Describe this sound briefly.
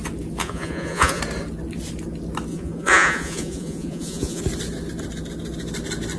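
Plastic spice shaker of onion powder being opened: small clicks and scratches at the cap.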